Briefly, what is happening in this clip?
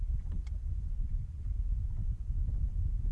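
Wind buffeting the microphone on a small boat on open water.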